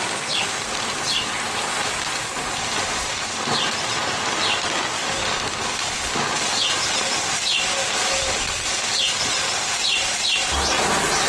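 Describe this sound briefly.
Thousands of matches burning inside a sphere built of matches: a steady fizzing hiss with scattered short high-pitched ticks, while smoke pours out.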